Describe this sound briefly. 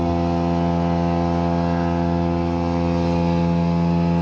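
Engine of fiber-optic cable installation equipment running steadily, a loud drone that holds one pitch without revving.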